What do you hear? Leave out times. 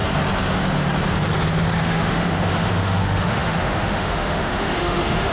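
Diesel engines of road-construction trucks and paving machines running.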